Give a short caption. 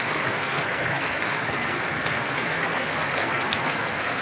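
Heavy tropical rain pouring down steadily: a dense, even hiss of downpour.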